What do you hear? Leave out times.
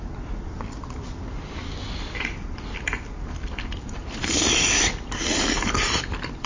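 Chewing and biting into Korean fried cheese balls and rice cakes coated in creamy rosé tteokbokki sauce. Small scattered clicks run throughout.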